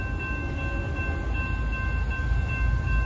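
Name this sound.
train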